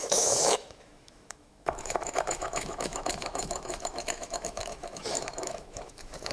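A short loud hiss, then from about two seconds in a pizza wheel rolling through the crisp baked crust on a wooden cutting board: a rapid run of crunching clicks and crackles.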